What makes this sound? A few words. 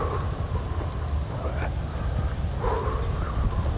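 ambience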